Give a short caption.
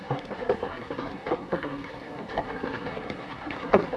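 Irregular knocks, thumps and clatter on a boat as people move about and climb aboard, over a faint steady hiss.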